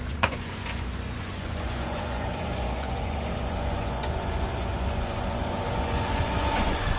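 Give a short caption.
Crab boat's engine and deck machinery running steadily.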